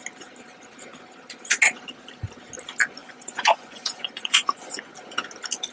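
Close-up biting and chewing of a chocolate bar: a string of crisp snaps and crunches, the loudest about two seconds in, with small mouth clicks between.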